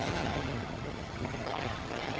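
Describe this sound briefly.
Aerial fireworks display: shell bursts going off over a steady crackle and hiss.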